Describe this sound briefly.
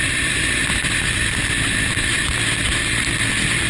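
2001 Kawasaki ZX-6R's inline-four engine running at low speed, with light throttle blips that rise and fall in pitch.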